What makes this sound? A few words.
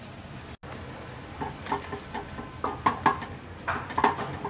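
sizzling tempering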